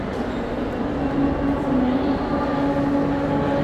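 Shopping-mall ambience: a steady rumble of ventilation and distant crowd noise, with faint wavering tones from about one and a half seconds in.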